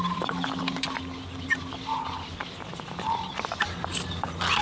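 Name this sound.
hand tools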